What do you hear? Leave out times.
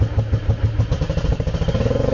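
V-twin motorcycle engine idling with an even, lumpy beat through open Cobra straight-through mufflers with no dB-killer baffles fitted.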